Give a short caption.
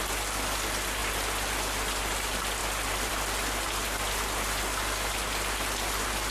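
Steady rain falling and pattering on surfaces, with now and then a sharper close drop or splash.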